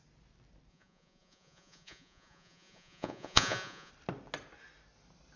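A quiet stretch with faint ticks, then a few sharp knocks and clicks of roller-blind frame parts being handled against a worktop, the loudest around three and a half seconds in and one more a second later.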